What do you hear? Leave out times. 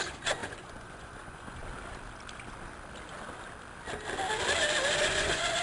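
A scale RC crawler truck's electric motor and gearbox whining as it drives through mud, the pitch wandering up and down with the throttle.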